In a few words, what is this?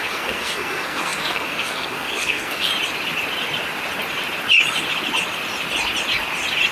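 chicks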